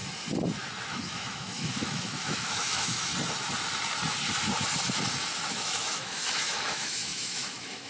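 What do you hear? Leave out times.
Oxy-fuel cutting torch hissing steadily as it burns through a steel railway rail.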